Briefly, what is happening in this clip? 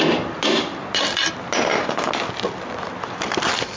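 Hammer blows on a steel bar, driving the old worn bushing out of a Saturn Ion's lower control arm: a dozen or so sharp, irregular strikes.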